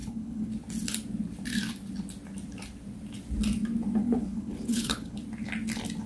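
Maltese dog biting and chewing a raw yellow bell pepper strip: faint, irregular crisp crunches, roughly one a second, over a steady low hum.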